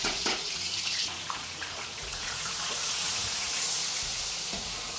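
Sliced onions sizzling in hot oil in a large aluminium cooking pot, a steady hiss that sounds much like running water. A few light clatters near the start as the onions are tipped in from a steel bowl.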